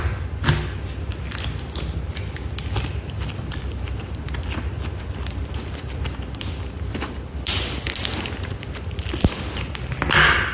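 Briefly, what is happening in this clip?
Clear slime being stretched, folded and squeezed by hand, giving irregular sticky pops and crackles as it pulls apart and presses together.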